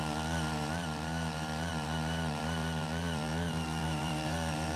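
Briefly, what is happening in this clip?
CHING YEE CY80 mini power tiller's small engine running steadily under load as its rotary tines churn through weeds and soil.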